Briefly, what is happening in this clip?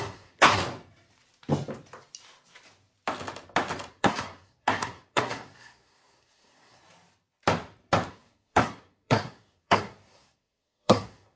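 Hammer blows on a wooden block held against the diagonal brace of a timber gate frame, knocking the brace into its joint.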